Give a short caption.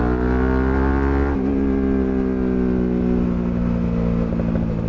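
Bajaj Pulsar NS200's single-cylinder engine through an aftermarket Akrapovic slip-on exhaust while riding.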